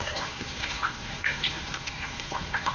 Recording from deep within a large shelter cave in Don Robinson State Park. St. Louis entrepreneur Don Robinson, creator of Jyro Cola and Off stain remover, bequeathed his land in what was once remote Jeffco to the Missouri state park system. His bachelor hillbilly hideaway contained a cement pond where he would entertain weekend guests surrounded by stone arches rescued from the former Gaslight Square entertainment district of St. Louis. In an underground bunker with views into the swimming pool, he produced his soft drink and stain remover. The bunker, pool and arches have been replaced by a scenic overlook. His 100 year old stone house still stands, though I suspect it will likely succumb to becoming a rental facility, hosting weddings, with the beautiful LaBarque Hills serving as the photogenic background to the festivities. A nausea-inducing roller coaster of a ride will get you and your passengers to the park in Byrnesville.
Missouri, United States, 15 May, ~15:00